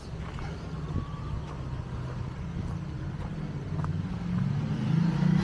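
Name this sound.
motorcycle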